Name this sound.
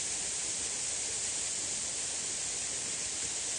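ambient noise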